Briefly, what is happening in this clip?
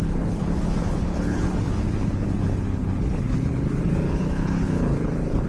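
Honda Africa Twin DCT's 998 cc parallel-twin engine running steadily under way.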